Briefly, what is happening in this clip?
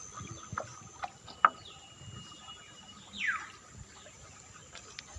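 Sparse bird calls from the riverside forest.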